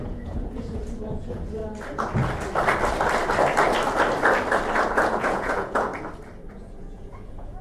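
Audience applauding, starting about two seconds in and dying away about a second before the end, with low talk before it.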